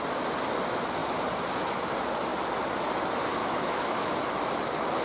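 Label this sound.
surf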